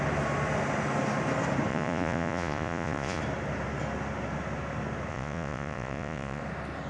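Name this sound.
combine harvester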